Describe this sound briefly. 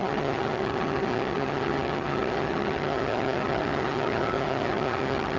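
CNC machining center's coolant washdown cycle: coolant sprays steadily through the enclosure while the rotary C axis spins the pallet, a constant hiss over a steady machine hum.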